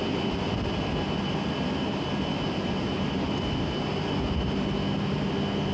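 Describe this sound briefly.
Shinkansen bullet train at the platform: a steady hum and rush from its motors and electrical equipment, with several steady whining tones.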